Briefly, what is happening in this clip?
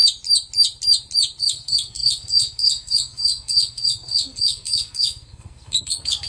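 Long-tailed shrike (cendet) calling.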